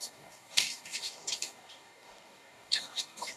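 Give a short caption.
Scissors snipping through cardstock, cutting out a stamped flower image.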